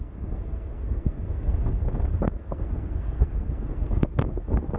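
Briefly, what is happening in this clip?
Wind buffeting the microphone of a camera held at a moving car's window, over a steady low road rumble, with frequent sharp irregular pops.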